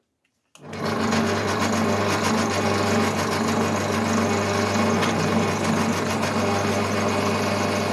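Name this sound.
drill press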